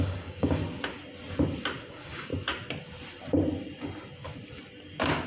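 Rolling pin rolling out a stuffed paratha on a board: soft, irregular knocks and bumps every half second to a second, with a louder knock near the end.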